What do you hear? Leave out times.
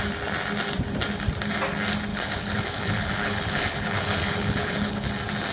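Three-phase transformer MIG welder arc crackling steadily while welding, over the machine's steady transformer hum; the machine switches its contactor duty through a triac board.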